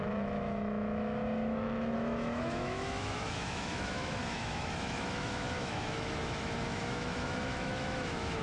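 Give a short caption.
Supercharged 2020 Mustang GT's 5.0 V8 (ESS G3X supercharger, headers, X-pipe) at full throttle, its pitch climbing and dropping back with each upshift as it pulls hard. There is heavy wind rush on the microphone.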